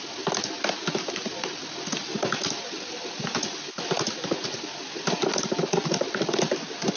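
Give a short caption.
Typing on a computer keyboard.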